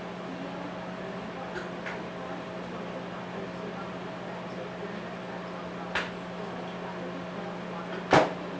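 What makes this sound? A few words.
handling noise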